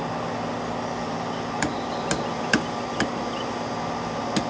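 A large knife striking a fish cleaning board as it chops through a black crappie to take off the head: five short, sharp knocks at uneven intervals over a steady hum.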